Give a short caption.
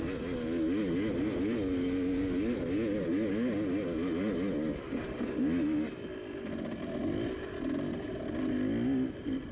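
GR8 300 2T's 300 cc two-stroke enduro engine running under way on a dirt trail, its revs rising and falling with the throttle.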